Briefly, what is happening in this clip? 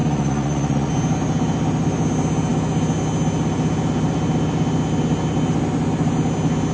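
Candy front-loading washing machine in its spin cycle: a steady motor and drum hum with constant whine tones, holding one speed throughout.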